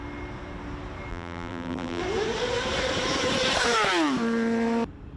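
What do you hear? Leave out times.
Cars passing on a busy road, with short horn toots.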